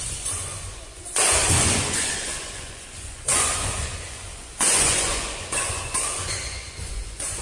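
Badminton rackets striking a plastic shuttlecock four times during a doubles rally, each hit sharp and echoing, with players' footsteps thudding on the court.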